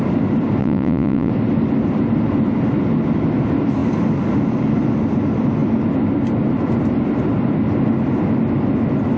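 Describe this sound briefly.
Steady running noise inside a Shinkansen 200 series passenger car at speed: a constant low rush of wheels on rail and air along the body, holding the same level throughout.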